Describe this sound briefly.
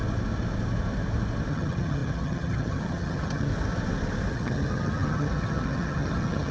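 Fire-department ambulance and fire engine idling.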